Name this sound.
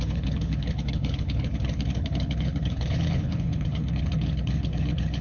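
car engine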